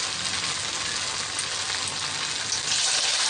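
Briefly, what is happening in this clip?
Portions of a flattened-rice (chire) and rice-flour mixture sizzling as they deep-fry in hot oil in a steel kadai.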